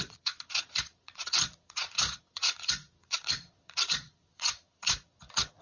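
Plastic 12-sided fidget cube clicked repeatedly by hand: about fifteen sharp clicks, unevenly spaced at two or three a second.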